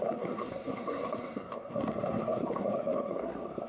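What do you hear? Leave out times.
Scuba diver breathing through a regulator underwater.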